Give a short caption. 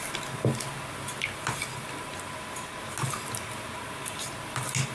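Sparse light clicks and taps of wooden chopsticks and fingers against a clear bowl as orange slime is stirred and handled.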